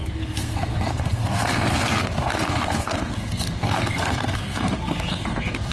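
Plastic bags and a woven sack being handled: irregular crinkling and rustling with light knocks, over a steady low background rumble.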